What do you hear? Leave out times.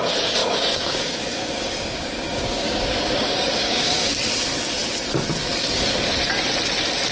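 Chicken and zucchini sizzling in a wok over a propane outdoor wok burner while being tossed and stirred with a wooden spatula: a steady rushing noise with runs of quick scraping strokes, and a few sharp knocks of the wok.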